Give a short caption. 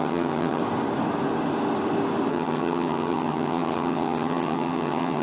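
Diesel engines of two loaded Hino 500 dump trucks pulling steadily, a continuous low drone whose pitch holds steady.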